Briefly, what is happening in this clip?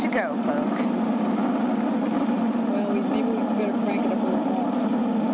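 Krups Espresseria superautomatic espresso machine steaming milk through its automatic frothing wand: the pump runs with a loud, steady drone, which she likens to a drum beat, under the steam frothing the milk in a stainless pitcher.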